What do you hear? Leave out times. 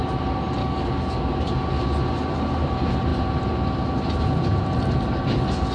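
Interior sound of a KiHa 187 series diesel railcar running at speed: a steady low rumble of diesel engine and running gear.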